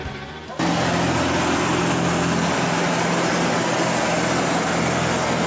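A boat engine runs with a steady low hum over a loud rush of water wash and wind noise. It starts abruptly about a second in.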